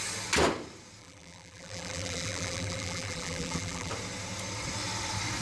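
Hood of a 1971 Chevelle SS slammed shut about half a second in, a single loud bang, over the steady idle of its 454 LS5 big-block V8.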